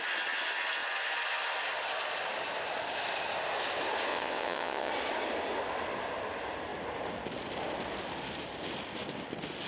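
Airbus A340's four jet engines at takeoff thrust as the airliner accelerates down the runway past the listener: a loud, steady rushing jet noise that eases slightly near the end.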